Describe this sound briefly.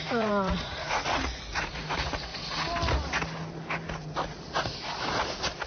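Footsteps in packed snow, a steady run of short crunches.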